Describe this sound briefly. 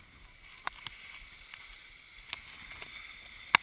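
Gliding over packed snow: a steady scraping hiss with wind on the microphone. A few sharp clicks and knocks break through.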